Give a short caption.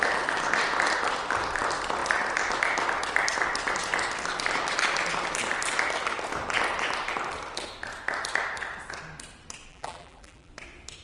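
Audience applauding.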